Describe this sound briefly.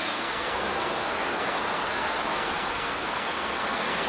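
Steady road traffic noise.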